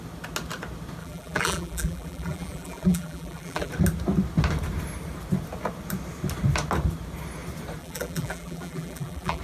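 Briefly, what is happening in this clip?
Irregular light clicks and knocks of a screw being tightened by hand with a hand tool.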